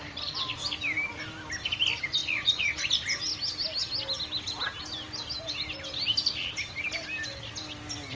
Soundscapes > Nature
sound was recorded in a very quiet place in the middle of a nature reserve